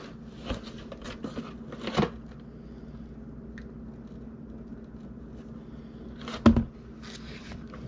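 Cardboard shipping box and plastic-wrapped hot dogs being handled and unpacked: scattered rustling and crinkling, a quieter pause, then a louder bump with rustling about six and a half seconds in.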